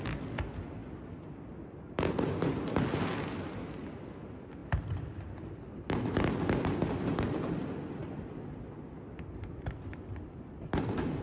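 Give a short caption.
Aerial fireworks display.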